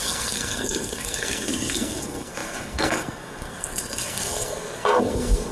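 Infused moonshine poured from a stainless steel pot through a plastic funnel into a glass mason jar, a steady splashing stream. A single sharp knock comes about three seconds in, after which the pour is quieter.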